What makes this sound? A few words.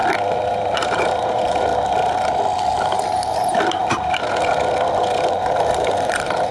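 drill press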